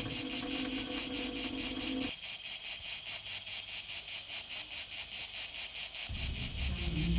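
Insects chirping in a steady, fast pulse, about seven chirps a second. A low drone comes in near the end.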